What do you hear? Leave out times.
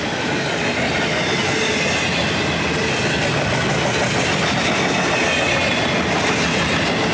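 Freight train of double-stack intermodal container well cars rolling past, a loud steady rumble with the clatter of wheels over the rails.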